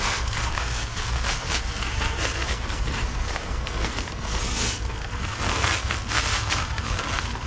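Dry Quikrete concrete mix pouring out of an 80-pound paper bag onto a pile: a continuous gritty hiss with crackling and rustling of the paper sack.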